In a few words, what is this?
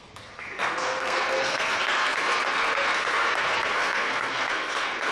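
applause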